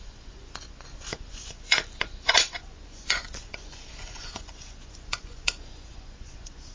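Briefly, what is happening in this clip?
A serving spoon clinking and scraping against a glass baking dish and a ceramic bowl as cobbler is dished up: scattered sharp clinks.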